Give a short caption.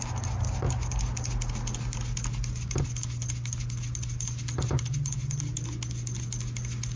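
Small hex screwdriver turning a screw into a carbon-fibre quadcopter frame: faint ticking of the tool and parts.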